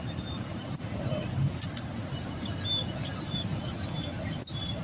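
Steady high insect buzz with short bird chirps over it, and a few sharp clicks, the loudest one near the end.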